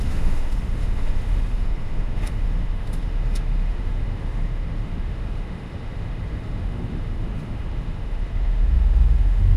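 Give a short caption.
Steady low rumble of engines and airflow in a Boeing 747-400 freighter's cockpit during the initial climb after liftoff.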